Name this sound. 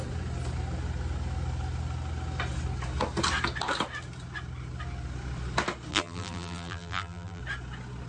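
forklift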